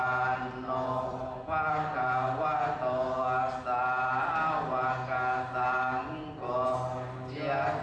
Phra Borom Maha Ratchawang, Phra Nakhon, Bangkok, Thailand - drone log 11/03/2013
Grand Palace, Hor Phra Monthian Dharma, prayers
(zoom h2, binaural